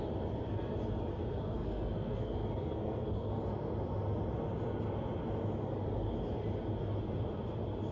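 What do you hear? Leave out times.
Vertical wind tunnel for indoor skydiving running at flying speed: a steady, loud rush of air with a deep rumble underneath.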